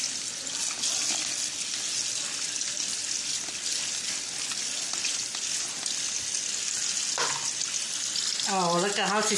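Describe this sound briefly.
Warm tap water running in a steady hissing stream onto boiled chicken feet in a plastic colander, with hands rubbing and turning them as they are rinsed.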